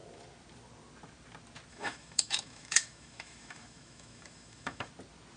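Sharp little metal clicks from a belt's small metal post fitting being handled and pressed into a leather strap: a quick run of four clicks a little over one and a half seconds in, and two more near the end.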